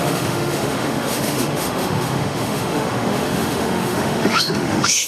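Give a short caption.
Steady background noise.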